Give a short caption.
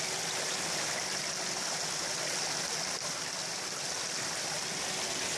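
Steady rushing and splashing of water in a koi pond, with a faint steady hum underneath.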